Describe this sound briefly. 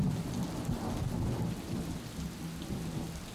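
Thunderstorm.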